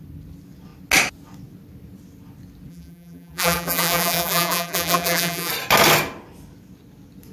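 Flat metal scrapers striking and scraping on a stainless steel ice-cream cold plate: one sharp clank about a second in, then a rapid run of clacks and scrapes for about two and a half seconds, ending with a loud clack.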